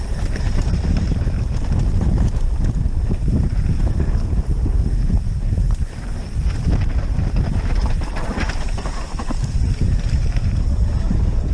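Wind buffeting the microphone of a camera on a mountain bike descending a dirt trail at speed, under a steady rumble of knobby tyres rolling over dirt and leaves. The bike clatters and knocks as it goes over bumps.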